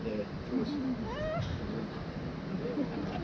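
Indistinct voices talking, some with rising, sliding pitch, over the low steady running of an open tour boat's engine.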